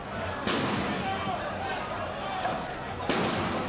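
Protesting crowd shouting, with two sudden loud bangs about two and a half seconds apart.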